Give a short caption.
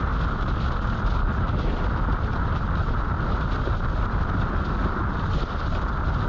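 Strong wind buffeting the microphone over rushing water, with irregular light slaps of a windsurf board skimming across chop.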